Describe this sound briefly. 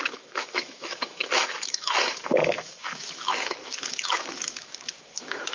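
Close-miked chewing of raw seafood: a dense, steady run of quick mouth clicks and smacks.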